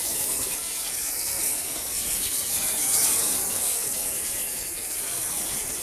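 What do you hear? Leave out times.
Sea waves breaking and washing over a pebble beach.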